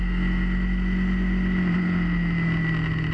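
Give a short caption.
Motorcycle engine running under way through bends.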